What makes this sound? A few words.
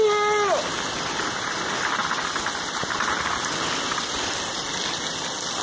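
pig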